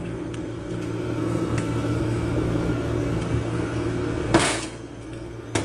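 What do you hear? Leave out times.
Pneumatic impact wrench rattling in short bursts as it spins out the bolts on a Hyundai A6GF1 six-speed automatic transmission's bell housing.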